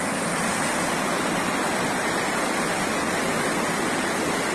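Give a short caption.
Floodwater rushing as a steady roar of water.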